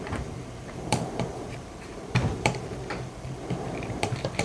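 Light irregular clicks and ticks of the plastic handle housing of a Rupes LHR21ES dual-action polisher being worked loose and lifted off by hand, about nine in all, over a steady low hum.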